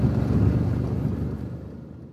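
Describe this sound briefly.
Adventure motorcycle riding along.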